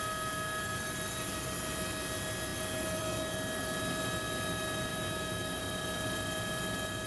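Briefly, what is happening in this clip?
Helicopter turbine and rotor heard from inside the cabin during takeoff and climb.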